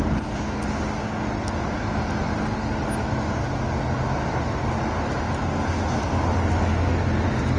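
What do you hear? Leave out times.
Steady low hum of idling vehicles and street traffic.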